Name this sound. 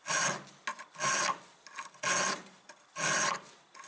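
file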